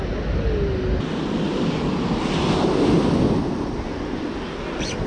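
Waves breaking and washing up on the shore, swelling loudest about halfway through, with wind on the microphone.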